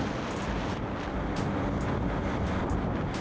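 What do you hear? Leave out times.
Yamaha WaveRunner jet ski running steadily under way, its engine's hum mixed with water rushing past the hull and wind on the microphone.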